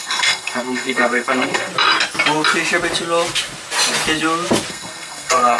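Tableware clinking: glasses, plates and cutlery being handled on a wooden table, with a sharp clink about half a second in and another just before the five-second mark. Voices talk quietly underneath.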